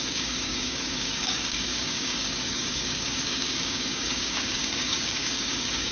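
Chopped tomatoes and sliced onion sizzling steadily in hot oil in a stainless steel wok.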